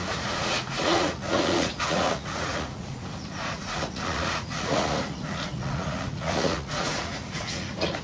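Small hand-held craft iron sliding back and forth over a pieced cotton quilt block on a padded pressing mat, with fabric being smoothed by hand: a series of soft, faint swishing rubs, about one or two a second.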